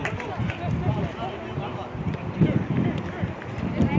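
Distant, unintelligible voices of players and spectators calling out across an outdoor soccer pitch, with a few faint knocks in the first second.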